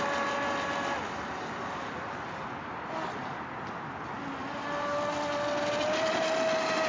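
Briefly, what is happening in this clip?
Proboat Shockwave 26 RC speedboat with a 3300kv brushless motor, whining at speed in three separate runs, with the hull hissing over the water.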